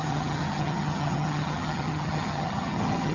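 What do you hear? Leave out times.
Kubota 4x4 tractor's diesel engine running steadily under load as it hauls a loaded grain trailer through paddy mud.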